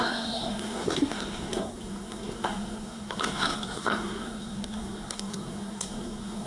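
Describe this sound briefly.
Plastic foil blind-bag packet crinkling and crackling as it is handled and opened.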